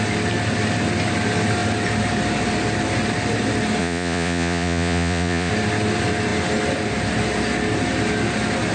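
Electric fan running steadily: a constant motor hum with a thin whine and the rush of moving air.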